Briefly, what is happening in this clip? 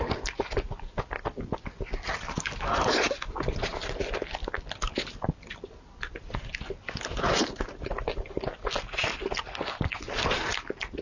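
Close-up eating sounds of soft daifuku rice-cake buns being bitten and chewed, with many small irregular mouth clicks and smacks, busier in a few short spells.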